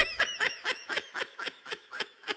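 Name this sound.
laughter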